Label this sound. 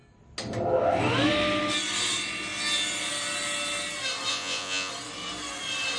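power saw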